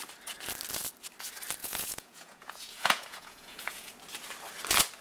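Rustling and crinkling of a manila paper envelope being opened and handled, with a sharp click about three seconds in and a louder one near the end.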